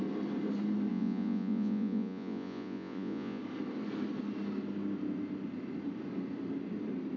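Car engine and road noise heard from inside the cabin while driving: a steady drone with a low engine hum that shifts in pitch a couple of times.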